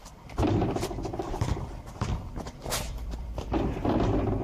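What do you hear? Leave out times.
Basketball bouncing on an asphalt court as it is dribbled: a run of sharp, irregular bounces.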